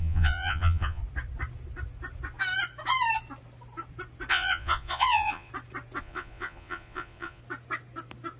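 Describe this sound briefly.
Chickens clucking in the background: several louder, longer calls.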